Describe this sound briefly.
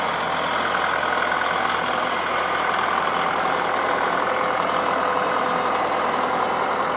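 Kubota tractor's diesel engine running steadily while skidding logs, slowly growing quieter as it pulls away.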